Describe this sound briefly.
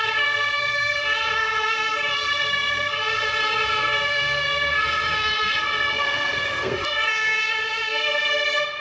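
Mercedes-Benz TLF 24/50 fire engine driving past, its engine and tyres loud.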